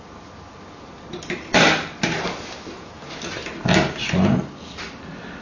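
Metal clicks and clatter of an LGA 1155 CPU socket's load plate and retention lever being pressed down over a Core i7. A sharp click about one and a half seconds in is the loudest, followed by several lighter clicks and knocks.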